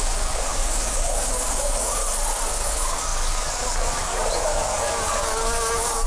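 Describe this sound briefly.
Meadow insects such as grasshoppers and crickets stridulating.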